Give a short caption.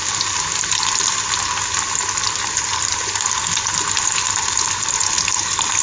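Oat-coated cheese fingers, freshly put into hot oil, deep-frying in a pan: a steady sizzle full of many small pops and crackles.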